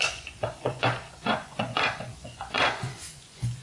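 Watercolour half pans being handled and pressed into a metal palette tin: a quick run of light clicks and taps, about a dozen, that stops shortly before the end.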